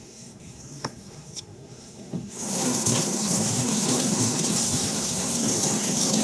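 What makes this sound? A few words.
water tap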